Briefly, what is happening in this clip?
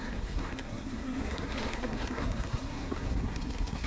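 Mountain bike riding down a dirt trail: tyres rolling over the ground with many quick clicks and rattles from the bike, over a low rumble of wind.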